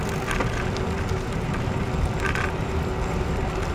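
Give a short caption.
Bicycle riding along a paved street, heard close to the bike: steady rolling noise with a steady hum and scattered clicks and rattles.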